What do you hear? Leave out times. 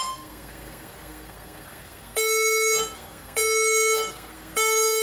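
HP ProBook 440 G7 laptop sounding its startup warning beeps.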